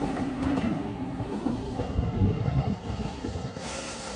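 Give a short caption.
A Keihan electric train accelerating past: the rising whine of its traction motors.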